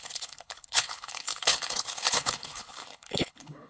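Foil wrapper of a trading-card pack being torn open and crumpled by hand, a dense irregular crinkling that dies away near the end.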